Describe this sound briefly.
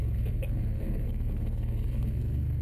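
Steady low rumble of idling vehicles waiting in a ferry queue.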